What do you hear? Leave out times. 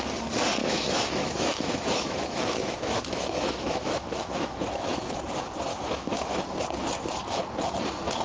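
Soft freezer frost scraped by gloved hands from the inside of a chest freezer and crunched while being eaten.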